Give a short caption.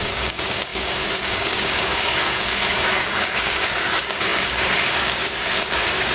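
Sliced chicken breast sizzling in a hot stainless steel frying pan: a steady hiss.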